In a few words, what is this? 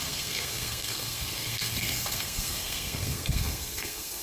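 cat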